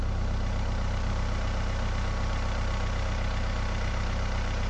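Tractor engine idling steadily, a low, even drone with no change in speed.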